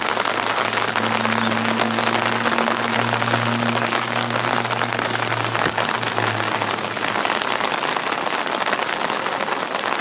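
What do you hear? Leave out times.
Steady rain falling, a dense even patter of drops.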